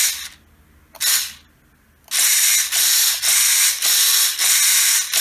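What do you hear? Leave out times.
WPL B-24 RC truck's small electric drive motor and gearbox whirring as the wheels spin freely in the air.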